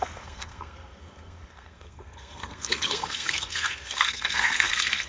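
Water poured from a bucket over a large common carp lying in a padded unhooking cradle, splashing and trickling onto the fish and the wet mat to wet it down. The pouring starts a little over halfway in and is the loudest part.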